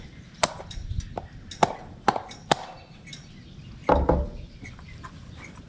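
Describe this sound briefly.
Scattered sharp clicks and knocks of an electrical box, cable and cordless driver being handled at a wooden ceiling joist.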